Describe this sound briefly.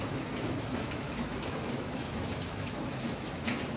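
Steady rain falling, with water running off the roof eaves onto the ground.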